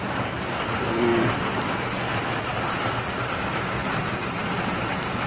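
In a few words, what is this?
spray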